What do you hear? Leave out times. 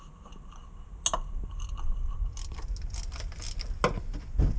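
Socket ratchet clicking in short runs as intake manifold bolts are loosened, with scattered metal clinks and knocks.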